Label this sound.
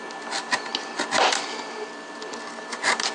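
knife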